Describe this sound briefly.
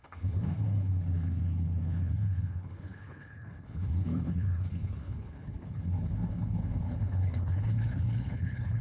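Car engine running loud and low.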